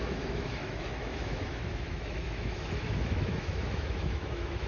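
Jet engines of a Boeing 777-200ER, Rolls-Royce Trent 892s, making a steady roar with a heavy low rumble as the airliner rolls out down the runway after touchdown.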